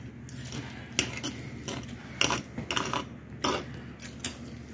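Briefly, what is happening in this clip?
Two metal forks shredding slow-cooked barbacoa meat on a clear glass cutting board.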